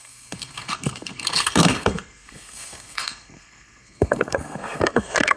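Bursts of rustling, crinkling and clicking handling noise, the loudest about one and a half seconds in and a dense cluster of clicks near the end.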